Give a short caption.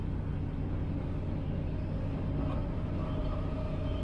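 Diesel multiple unit running at a steady pace, its engine and running gear giving a constant low hum.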